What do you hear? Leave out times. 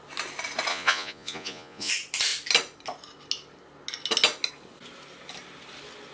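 Metal cutlery clinking and scraping against china plates and a glass bowl as food is served, in several short bursts.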